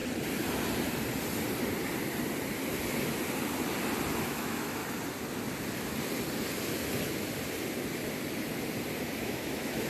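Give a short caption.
Sea waves breaking and washing up a sandy beach, with wind buffeting the microphone.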